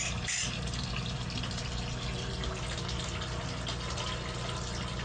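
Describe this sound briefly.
Water running steadily in a crayfish tank, with a steady low pump hum underneath, typical of the tank's filter or aerator.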